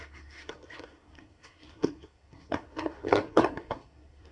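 Cardboard phone retail box being handled and its lid slid off: a series of short scrapes, rustles and light knocks, loudest about three and a half seconds in.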